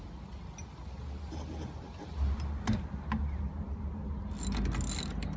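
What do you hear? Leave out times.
Small metal clinks and clicks from the parts of a brass water pressure regulator being reassembled by hand, as the spring and lower housing are fitted back onto the valve body.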